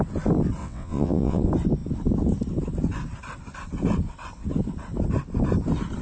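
Pitbull panting hard, with quick rhythmic breaths about two a second.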